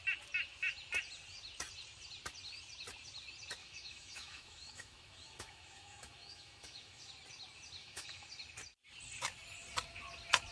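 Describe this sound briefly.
Chickens clucking and calling, over a scatter of sharp clicks and taps.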